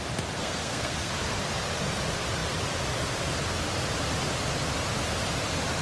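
Steady rushing of a Manitou River waterfall and its rapids, a continuous noise that grows slightly louder toward the end.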